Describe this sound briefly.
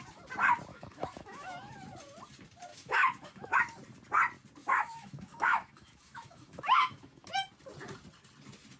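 Chihuahuas yapping.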